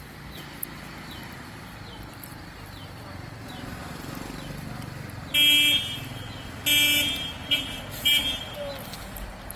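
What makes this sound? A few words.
car horn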